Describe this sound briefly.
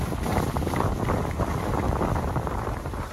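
Wind rushing over the microphone of a skier's camera during a downhill run, mixed with the hiss and scrape of skis over snow.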